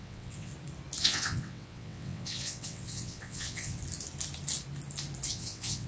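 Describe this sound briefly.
Hands kneading and squeezing a wet mixture of minced meat and chopped cabbage in a glass bowl, making irregular squelching, squishing sounds over a faint steady low hum.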